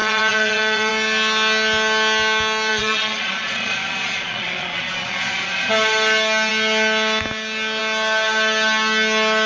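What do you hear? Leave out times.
Loud arena horn holding one steady pitched note.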